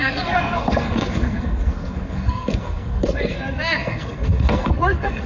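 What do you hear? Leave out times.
Soft tennis rally.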